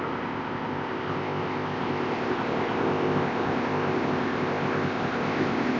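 A Montréal Métro MR-73 rubber-tyred train approaching along the tunnel into the station. It makes a steady running rumble that grows louder from about one and a half seconds in as the train nears the platform.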